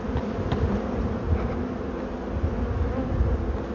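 Honeybees buzzing around an open hive with its frames exposed: a steady hum.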